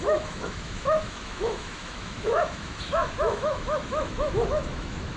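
Dogs barking, short single barks at first and then a quick run of about seven barks a little past the middle.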